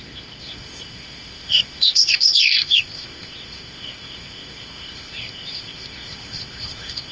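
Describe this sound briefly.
Small birds chirping with short, high, sliding notes.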